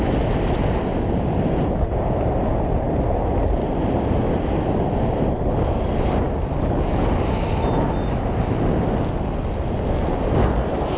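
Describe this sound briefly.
Wind buffeting a camera microphone during a parachute descent under canopy: a steady, loud rushing noise with no let-up.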